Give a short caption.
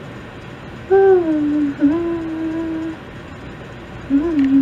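A woman humming a tune: a string of held notes that slide from one pitch to the next, in short phrases with two brief pauses.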